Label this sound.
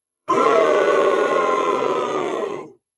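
groan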